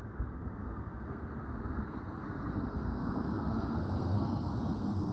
Sound effects > Vehicles
A car passing by in Hervanta, Tampere. Recorded with Samsung phone.
car, engine, vehicle